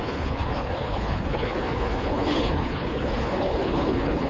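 Wind rushing over the camera microphone and city traffic noise while riding a bicycle, steady throughout. A short hiss about two and a half seconds in.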